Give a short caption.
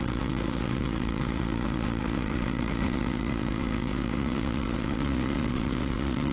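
Dirt bike engine running at a low, steady pace along a road.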